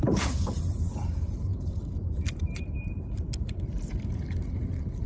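Wind buffeting the microphone in a steady low rumble. There is a loud sudden rush about a third of a second in, then scattered light metallic clicks and a faint high whine.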